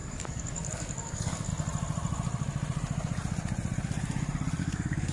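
Tata Altroz's 1.2-litre three-cylinder petrol engine idling, a steady low pulsing that grows louder a little under two seconds in.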